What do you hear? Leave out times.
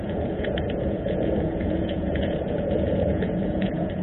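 Underwater harbour ambience picked up by a submerged camera: a steady low rumble with a faint hum, scattered with irregular short clicks and crackles.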